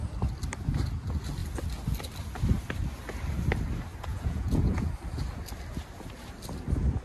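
Footsteps on a concrete walkway, soft low thumps about once a second, with scattered clicks and rustles from a handheld phone and a carried delivery bag.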